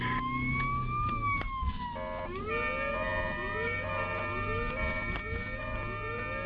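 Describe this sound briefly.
Ambulance sirens.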